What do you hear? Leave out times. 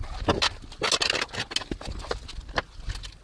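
Irregular clicks, taps and knocks of hands working with tools and a caulk gun while sealing the seams of FRP shower wall panels.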